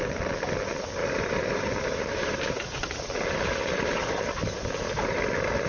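Fish soup boiling in a large aluminium pot: a steady bubbling hiss, with a few faint clicks about halfway through.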